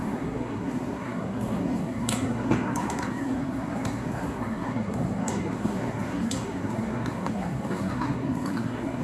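About half a dozen sharp clicks at uneven intervals, mostly between two and seven seconds in, from working a computer's keyboard and mouse, over a steady low hum.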